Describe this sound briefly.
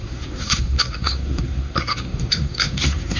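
Light metallic clicks and scratches as a thin steel oil-ring rail is worked into its groove on an aluminium piston with a pick and gloved fingers.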